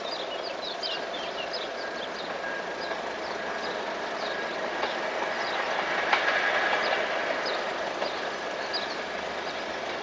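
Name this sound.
birds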